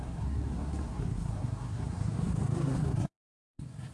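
Low outdoor background rumble that swells over about three seconds, then cuts off abruptly into half a second of silence and resumes more quietly.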